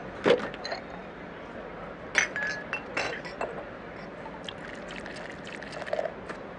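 Water poured from a plastic bottle into glass bottles hanging on strings, with several sharp clinks of glass and one brief clear ring.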